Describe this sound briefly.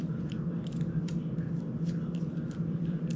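Scattered small clicks and taps of a screwdriver and screws working on a small FPV drone's frame, over a steady low hum.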